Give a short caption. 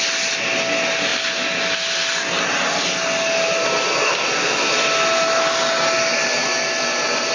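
Kent Vortex 15-litre wet-and-dry vacuum cleaner running steadily. Its motor gives a constant whine over the rush of air drawn in through the long wand as it sucks dust and cobwebs off a wall.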